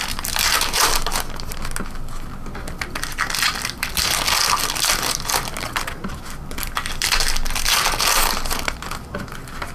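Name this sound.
foil wrapper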